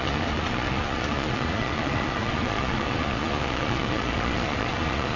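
Steady mechanical rush and low hum of commercial kitchen machinery, with a faint high whine and a few light clicks.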